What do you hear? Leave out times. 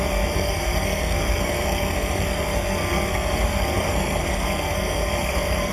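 Small aircraft's engine and propeller running steadily in cruise flight, a constant drone at an unchanging pitch.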